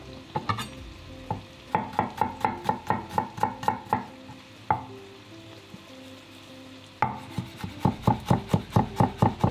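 Chef's knife mincing garlic on a plastic cutting board: quick chops of the blade against the board, about four a second, in two runs, one starting about one and a half seconds in and another about six and a half seconds in, with a single chop between them.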